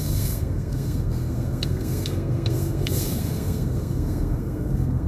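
Steady low rumble of a car's engine and tyres heard from inside the cabin while driving slowly, with a few faint light clicks about two to three seconds in.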